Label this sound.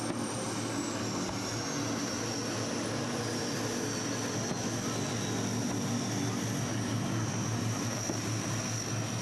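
engine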